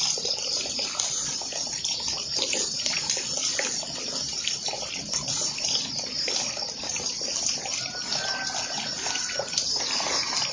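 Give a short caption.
Scraping and rustling of dry leaves and soil as the ground is worked by hand, over a steady high hiss.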